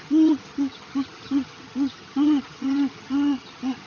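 A man's voice making repeated short hooting 'oh' sounds, about nine in quick succession, a few drawn out longer than the rest.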